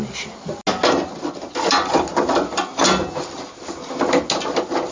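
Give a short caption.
Hand tools clicking and knocking on metal as the rear axle's mounting bolt is worked loose by hand.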